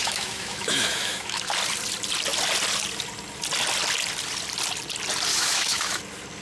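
River water splashing and trickling beside a small boat in about six surges, with one sharper splash about half a second in.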